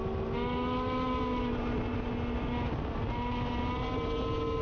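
Snowmobile engine running steadily as the sled speeds across lake slush, a loud drone over the rush of the track, its pitch stepping up slightly about half a second in.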